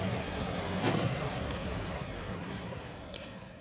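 Outdoor background voices over a low steady hum, with a couple of sharp knocks, fading out near the end.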